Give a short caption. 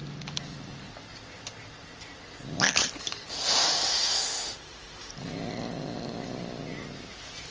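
Angry domestic cat growling in long, low, drawn-out rumbles: warning growls from a cat that is lashing out.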